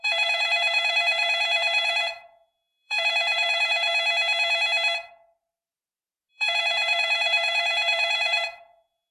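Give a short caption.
Telephone bell ringing.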